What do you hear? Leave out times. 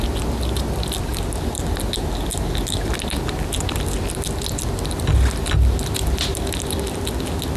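A kitten eating soft wet cat food from a plate close to the microphone: a run of quick, irregular wet chewing clicks, broken by three dull low thumps.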